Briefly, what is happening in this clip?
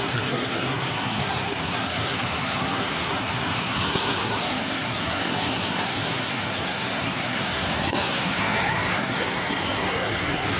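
Small waterfall cascading into a rock pool, a steady rushing of water.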